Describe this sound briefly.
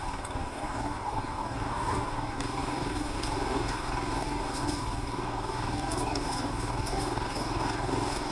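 Royal Enfield Himalayan's single-cylinder engine running steadily as the motorcycle is ridden along a dirt trail, with light ticks and rattles over it.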